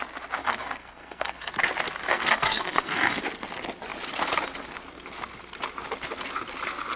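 Mountain bikes coming down a rocky trail: irregular rattling, clicking and crunching of tyres and frames bouncing over rocks and loose gravel.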